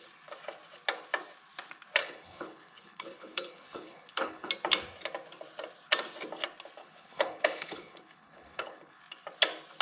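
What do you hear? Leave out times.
Hand ratchet clicking in short back-and-forth strokes, with metal clicks and taps, as the nut on the control shaft of a Hydro Gear hydraulic drive pump is worked loose.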